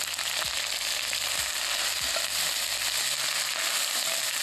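Sliced onions sizzling steadily in hot oil in a cast-iron pot, being browned, with a utensil stirring them near the end.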